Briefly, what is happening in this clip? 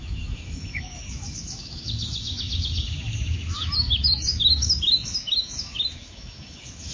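Birds calling.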